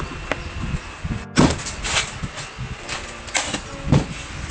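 Handling clunks and knocks as a round metal housing with a plastic part is turned over and moved about: one loud knock about one and a half seconds in and two sharper ones near the end, with scraping between.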